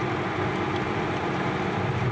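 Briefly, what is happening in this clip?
Steady road noise inside a moving car's cabin: engine and tyres on a rain-wet road, with a low, even rumble and hiss.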